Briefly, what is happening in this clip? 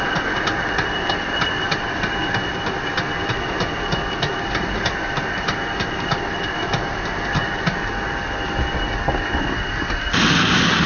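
Running noise of a 4mm-scale model train picked up by a small camera riding on the layout: a steady high whine over a rumble of wheels on track.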